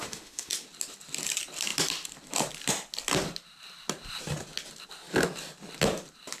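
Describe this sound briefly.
Knife slitting packing tape and plastic strapping on a long cardboard shipping box, with cardboard crinkling, tearing and knocking as the box is worked open. It goes in many short sharp cracks and scrapes.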